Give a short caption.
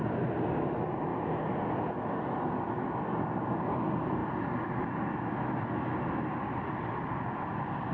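Harrier jump jet's Rolls-Royce Pegasus vectored-thrust turbofan running at high power to hold the aircraft in a hover, a loud, steady jet noise that holds without a break.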